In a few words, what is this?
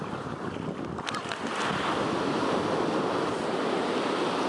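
ocean surf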